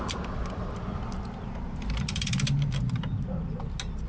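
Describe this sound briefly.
Harbor Freight torque wrench ratcheting on main breaker lugs, with a quick run of ratchet clicks and several single sharp clicks as it reaches its set torque, over a low rumble.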